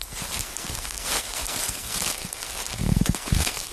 Soft walking through very dry leaves and twigs
autumn, branches, dry, fall, feet, field-recording, footstep, footsteps, forest, leaves, nature, outdoors, path, step, steps, twigs, undergrowth, walk, walking, woods